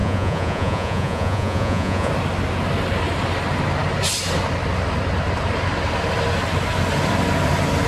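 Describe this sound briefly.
Water truck spraying: a steady rushing hiss of water jetting from the spray heads onto gravel, over the truck's Cummins ISC diesel running to drive the PTO water pump.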